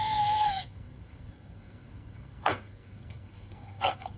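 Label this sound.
RC tank model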